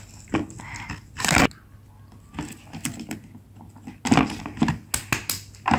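Cardboard and plastic packaging of a toy tool set rustling, crinkling and tearing as it is pulled off the plastic case, with light plastic clicks. The loudest burst of tearing comes about a second in.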